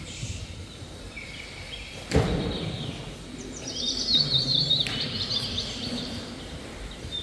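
Birds chirping and twittering over a low background hiss. A single sharp knock comes about two seconds in.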